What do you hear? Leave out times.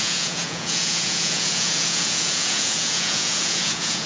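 Paint being sprayed.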